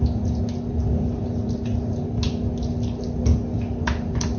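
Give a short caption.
Hands kneading a thick spice marinade into raw chicken drumsticks on a plate: faint wet squelching and sticky clicks.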